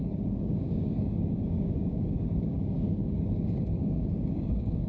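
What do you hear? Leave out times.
Steady loud rumble inside the cabin of an Airbus A320 rolling along the runway after landing, engine and wheel noise carried through the fuselage.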